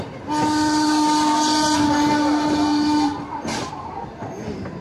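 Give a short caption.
Steam whistle of Norfolk and Western 4-8-0 steam locomotive #475 blowing long, long, short, long: the standard signal for a grade crossing.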